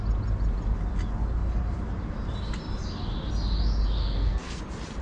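Small birds chirping over a low, steady rumble. The rumble drops away abruptly a little under four and a half seconds in.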